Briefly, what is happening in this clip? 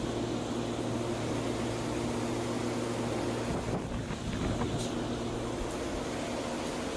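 Steady roar of a glassblowing studio's gas-fired glory hole with the hum of its blowers, running without let-up.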